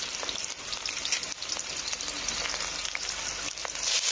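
Chopped onion and cumin seeds crackling and spitting in hot oil in a wok. About four seconds in, the sizzle jumps louder as a handful of chopped leafy greens (bhaji saag) is dropped into the oil.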